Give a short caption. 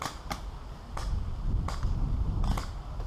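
Magfed paintball markers firing: scattered sharp pops throughout.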